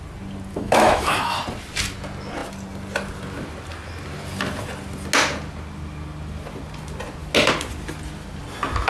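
Plastic trim clips on a Sprinter van snapping out of the body panel as the trim is pulled off by hand: a few sharp snaps, the loudest about half a second in and others about five and a half and nearly seven and a half seconds in, with lighter clicks between.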